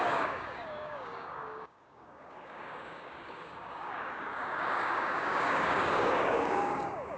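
Kreisel RE X1 electric rally car on snow: the electric motor's whine slides down and up in pitch over the hiss of tyres and thrown snow. The sound cuts off abruptly about one and a half seconds in, then swells again as the car comes close, loudest about five and a half seconds in.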